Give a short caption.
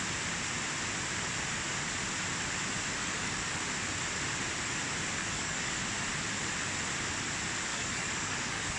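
Mountain stream cascading over mossy boulders in a rush of white water, a steady full rushing sound that doesn't vary.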